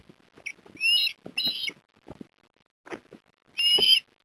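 Eastern ospreys giving short, high whistled calls: a brief note near the start, two more a little after a second in, and one near the end. Scattered low knocks and thuds sound underneath.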